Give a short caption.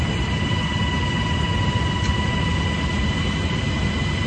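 Steady Black Hawk helicopter turbine and rotor noise with a constant high whine.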